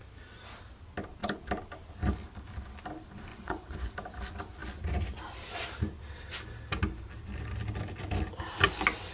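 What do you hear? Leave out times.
A stainless steel wood screw being driven by hand screwdriver through a wooden decoy head into the body.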